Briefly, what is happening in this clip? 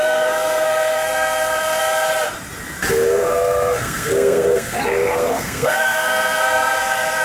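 Steam whistle of a Soviet Л-class steam locomotive, worked by hand from the cab in a run of long blasts and short toots, each blast sliding up in pitch as the valve opens, with steam hissing.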